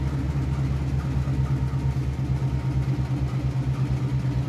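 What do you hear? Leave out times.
A CC201 (GE U18C) diesel-electric locomotive pulls a passenger train slowly past, its engine giving a steady low drone.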